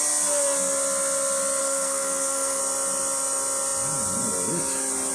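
Electric fuel pump on an engine test stand running with a steady whine and hiss, its pitch dropping slightly and settling about half a second in as it feeds fuel to the carburetor.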